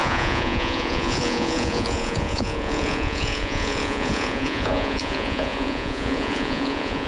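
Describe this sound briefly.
Wind buffeting the microphone of a camera riding on a moving bicycle, a steady low rumble with rushing swells.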